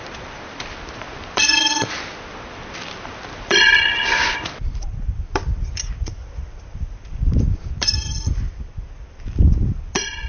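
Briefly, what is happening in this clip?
Throwing knives striking and clattering, a string of sharp metallic hits, four of them with a short ringing tone after the impact.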